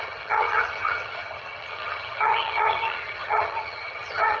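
Dog barking repeatedly: about seven short barks in irregular bunches.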